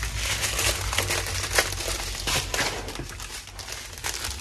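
Small plastic bags of diamond-painting drills crinkling and rustling as they are handled, in quick irregular crackles.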